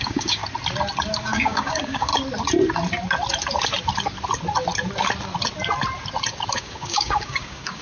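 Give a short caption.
Chickens clucking faintly, with many small clicks and ticks.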